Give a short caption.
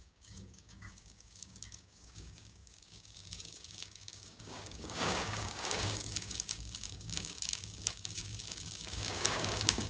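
Bark and split kindling catching fire in an open cast-iron wood stove.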